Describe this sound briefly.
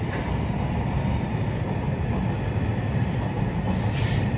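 Freight train's container flat wagons passing at speed: a steady rumble of steel wheels on the rails.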